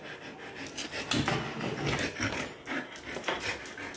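Golden retriever playing with a long wooden stick in its mouth: irregular clicks, taps and scrapes.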